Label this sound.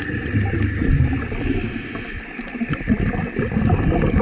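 water, insects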